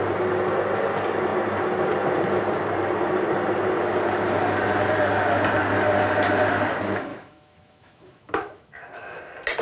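Electric stand mixer running at low speed, its beater working softened butter and icing sugar together: a steady motor hum that cuts off about seven seconds in. Two short clicks follow.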